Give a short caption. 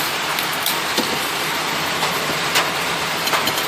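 Heavy rain and wet-road noise heard from inside a car's cabin: a steady hiss, with a handful of sharp taps on the car.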